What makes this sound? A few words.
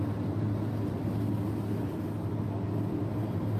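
vehicle interior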